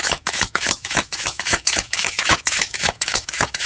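Overhand shuffling of The Unfolding Path tarot deck, a deck printed on thin, flimsy cardstock: a quick, even run of light card slaps, about five a second.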